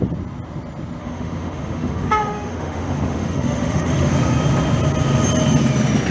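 Diesel locomotive approaching with passenger coaches, its engine growing louder, sounding its horn as a greeting about two seconds in.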